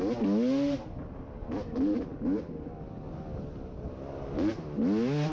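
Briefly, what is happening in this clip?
Off-road racing motorcycle engine revving up and dropping back again and again.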